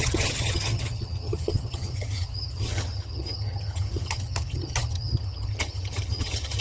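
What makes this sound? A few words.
plastic wrapper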